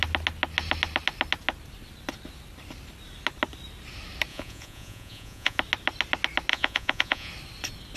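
Keypad of a Foxwell T2000 TPMS tool pressed over and over to scroll a menu: runs of quick, short, high-pitched key beeps, about six a second for a couple of seconds, a few single ones, then another quick run near the end.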